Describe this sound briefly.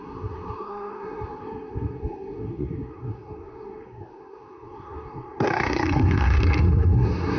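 A steady drone with several pitches, with low gusts of wind on the microphone.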